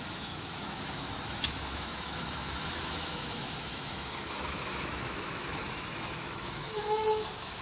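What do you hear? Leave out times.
City bus diesel engines running as the buses pass and pull through the street, over general traffic noise.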